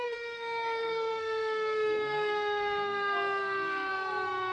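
Siren wailing close by: one loud tone that slowly falls in pitch over about four seconds, then starts to rise again near the end.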